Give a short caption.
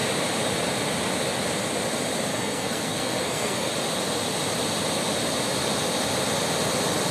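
Sea surf: rows of small waves breaking close in and washing up a flat sandy beach, a steady rushing noise with no pauses.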